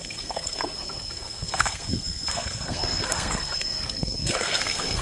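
Muddy water sloshing and splashing as a person wades through shallow water, in irregular surges that grow louder in the second half.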